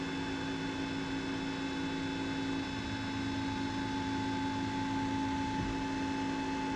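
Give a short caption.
Desktop 3D printer running mid-print: a steady hum with a constant high-pitched whine and faint hiss from its fans and motors as the print head moves.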